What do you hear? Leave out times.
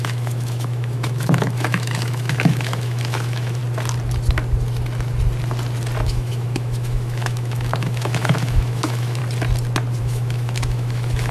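Hands crushing reformed gym chalk.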